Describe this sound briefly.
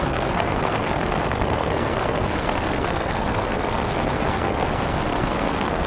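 Steady loud rush of an electric passenger train running at speed, heard from an open window, with wind buffeting the microphone.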